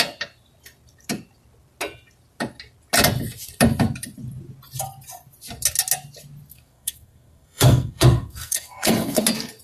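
Socket wrench ratcheting on a rear brake caliper bracket bolt as it is tightened: sharp metallic clicks in short irregular runs, with gaps of near silence, the loudest clicks about three quarters of the way through.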